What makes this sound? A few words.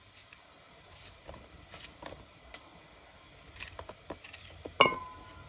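food preparation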